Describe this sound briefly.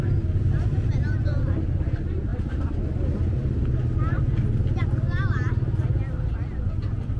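Crowd of people talking, with snatches of nearby voices coming and going over a steady low rumble.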